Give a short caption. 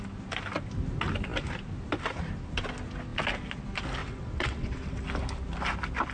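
Trowel working wet mortar onto a stone course: wet slaps as it is dropped, scraping as it is spread, and irregular clicks of the steel blade against the stones.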